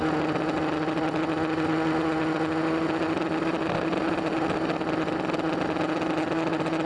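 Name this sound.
RC car engine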